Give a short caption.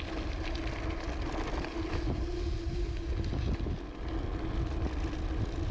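Wind buffeting the microphone of a mountain bike descending a steep road, over the rumble of its tyres on ridged concrete.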